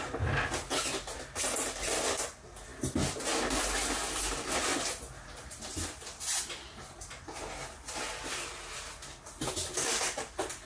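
A large cardboard box being handled and opened: irregular rustling, scraping and clicks, with a sharp knock about three seconds in and a burst of louder clicks about ten seconds in.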